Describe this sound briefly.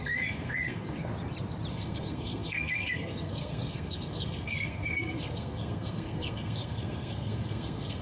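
Wild birds calling on and off: clusters of short high chirps.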